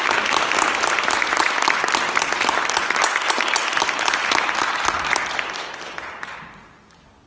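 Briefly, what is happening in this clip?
Audience applauding.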